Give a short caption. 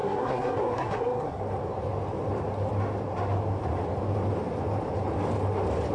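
Glasgow Subway train running through its tunnel, heard from inside the carriage.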